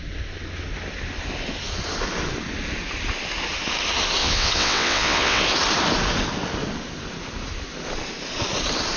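Skis sliding and scraping on packed snow as skiers pass close by, a hissing swish that swells and fades three times, loudest about the middle.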